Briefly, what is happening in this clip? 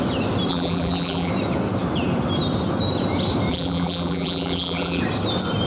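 Many short bird chirps and calls over a steady background rumble.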